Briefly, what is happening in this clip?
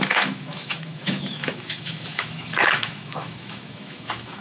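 A pug carrying a large short-rib bone in its mouth across a concrete floor.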